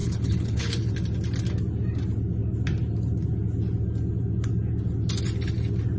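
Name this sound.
aluminium foil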